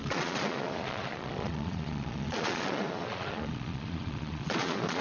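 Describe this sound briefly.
Single-action .45 revolvers firing powder-only blank loads in fast draw.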